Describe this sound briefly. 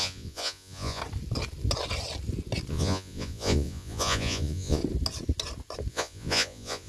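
Stirring and scraping with a tool or utensil: many quick, irregular scrapes and light knocks.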